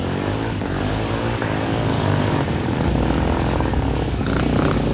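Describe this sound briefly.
Off-road motorcycle engine running under load, its pitch wavering with the throttle and its sound growing steadily louder.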